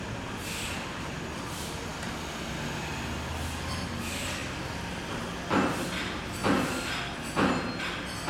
Ln., Sec., Zhongyang Rd., Tucheng Dist., New Taipei City - Sound of the Factory
Outside the factory, Sound of the Factory
Zoom H4n +Rode NT4
19 December 2011, 11:41